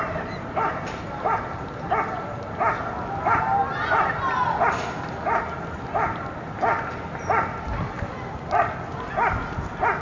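German Shepherd dog barking steadily and evenly, about one and a half barks a second, in the hold and bark at the hide of an IPO protection routine, keeping the helper in the blind at bay.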